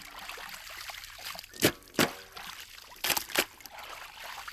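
Chicken pieces being rinsed by hand in a vessel of water: water trickling and sloshing, with two pairs of sharp splashes.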